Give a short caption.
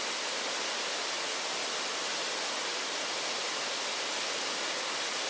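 Waterfall cascading over a rock ledge: a steady, unbroken rush of falling water.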